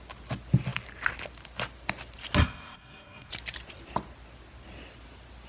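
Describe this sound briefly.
Scattered clicks and taps from handling an aerosol can of silly string that barely sprays.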